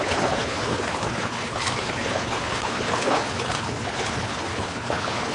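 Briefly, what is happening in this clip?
Wind on the microphone and water splashing and washing around a small sailboat's hull in choppy waves, a steady rush with scattered small splashes and clicks.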